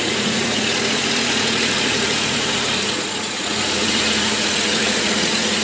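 Ford Ranger pickup's engine running at low speed as the truck drives past, pulling a wooden plank drag over loose soil, over a steady hiss. The engine hum is faint and grows a little louder and deeper about halfway through.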